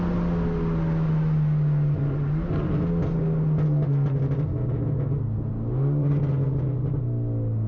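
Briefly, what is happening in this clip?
Straight-piped turbocharged Hyundai Genesis Coupe's engine and exhaust accelerating hard.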